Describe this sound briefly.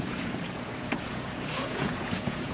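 Wind buffeting the microphone over sea water around a boat, with a steady low motor hum underneath and a few short knocks.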